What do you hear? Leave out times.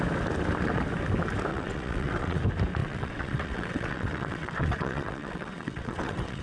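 Mountain bike running downhill over a rocky trail: wind buffeting the action camera's microphone, tyres rumbling over rock and the bike rattling with scattered knocks.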